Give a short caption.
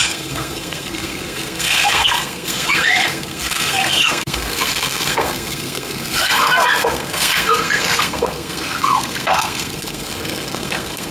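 A stainless steel turner scraping and tapping against the bottom and sides of an electric skillet in irregular strokes, loosening a frying pancake, with faint sizzling of the frying underneath.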